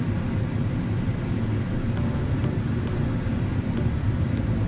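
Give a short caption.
Steady low rumbling background noise, even throughout.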